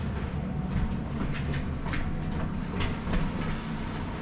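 Footsteps going down a concrete stairwell: scattered, irregular knocks over a steady low rumble, with one sharp knock at the very start.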